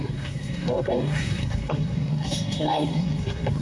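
Chopsticks and porcelain bowls clinking during a meal, a few sharp clicks, over a steady low engine hum, with brief snatches of talk.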